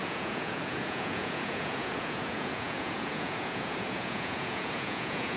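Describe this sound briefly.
Steady rushing of a large waterfall, Kynrem Falls, its falling water making an even, unbroken noise.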